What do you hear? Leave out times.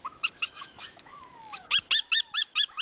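Small puppies yapping and whimpering.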